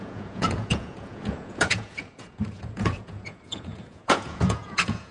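Badminton rally: rackets striking the shuttlecock in a quick, irregular run of about eight sharp cracks, over the low hum of a sports hall.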